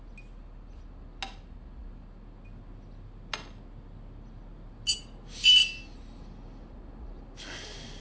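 Small drinking glasses clinking together in a toast: a couple of faint taps, then two short ringing clinks a little after five seconds in, the second louder. A soft noise follows near the end.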